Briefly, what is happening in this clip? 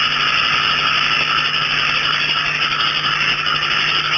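Dense, steady night chorus of small frogs and crickets calling together without a break.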